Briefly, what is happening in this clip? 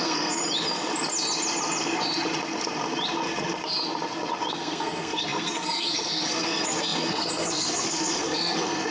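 Table-top wet grinder running steadily, its stone rollers turning in the rotating steel drum as they grind soaked chillies and turmeric into masala paste.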